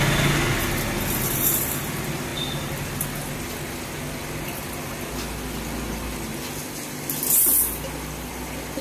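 Dark aquarium gravel poured from a plastic tub into an empty glass fish bowl, rattling against the glass in short pours, once about a second in and loudest about seven seconds in. A steady low hum lies underneath.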